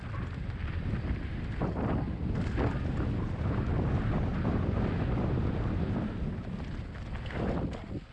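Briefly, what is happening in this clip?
Wind buffeting the microphone of a camera on a downhill mountain bike speeding down a dirt trail.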